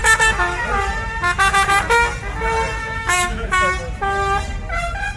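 Marching band brass horns playing a riff of short, punchy notes that jump between pitches.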